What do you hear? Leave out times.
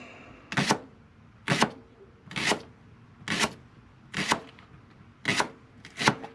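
Chef's knife slicing a leek into thin rounds on a plastic cutting board.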